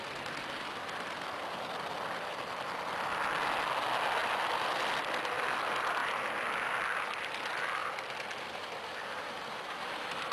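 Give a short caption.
Garden-scale model train running along its outdoor track, heard close up from a camera riding on the train: a steady rolling rumble and rattle of wheels on rail.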